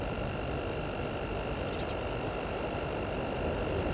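Steady background hiss with several faint, high-pitched steady tones over it: electrical whine in the live camera's audio feed.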